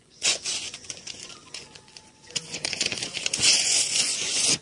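Crinkly material being handled and torn close to the microphone while a toy cast for a doll is made. There is a short burst about half a second in, then a longer, louder stretch of crinkling and ripping that stops abruptly near the end.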